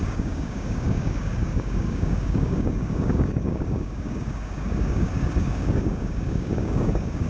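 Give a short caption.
VW T6 camper van driving down a steep single-track road: steady engine and tyre rumble.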